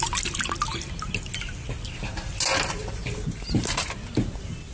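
Water dripping and splashing into a steel bowl of cut fish pieces being rinsed, with a few sharp clinks further in.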